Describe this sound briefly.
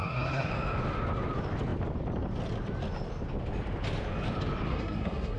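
Wooden scenic railway roller coaster train running on its track: a steady low rumble with clattering.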